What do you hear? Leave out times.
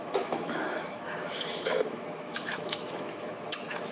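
Close-up eating sounds: chewing and lip smacking on rice vermicelli and lettuce.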